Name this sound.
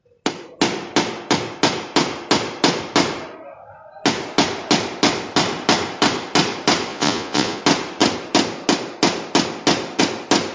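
hammer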